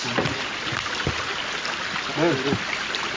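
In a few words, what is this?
knocks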